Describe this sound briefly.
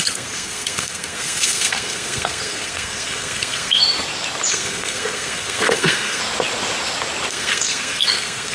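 Outdoor forest ambience: a steady hiss, scattered clicks and knocks, and a few short, high bird chirps.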